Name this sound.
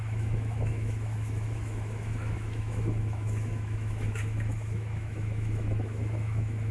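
UTV engine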